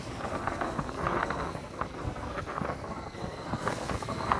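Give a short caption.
Wind and rough sea on the deck of a small fishing boat at night, over the steady drone of the boat's engine, the loudness swelling and easing.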